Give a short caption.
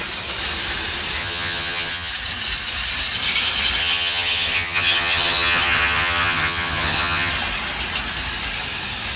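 Battery-powered Plarail toy Shinkansen running on plastic track, its motor whirring and its wheels running along the rails.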